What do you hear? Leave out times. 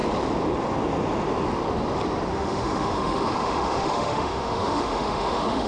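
Sea surf breaking and washing over shoreline rocks, with wind buffeting the microphone, swelling and easing.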